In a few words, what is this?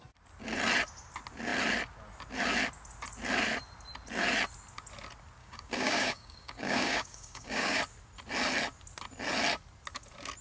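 chainsaw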